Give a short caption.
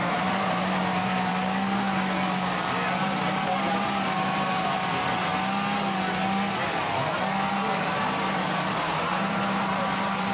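Chainsaws and power carving tools running continuously: a steady motor drone under higher whines that rise and fall in pitch as the tools rev.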